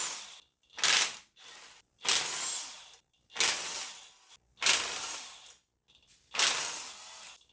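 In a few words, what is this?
ratchet wrench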